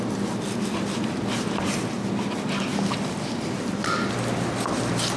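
Knife trimming pork spare ribs on a plastic cutting board: a few sharp knocks of the blade, the loudest about three and a half seconds in with a short ring, over a steady background hum.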